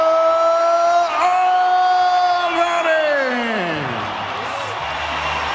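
A single voice holds one long, drawn-out shouted note at a steady pitch, then slides down and trails off about three seconds in.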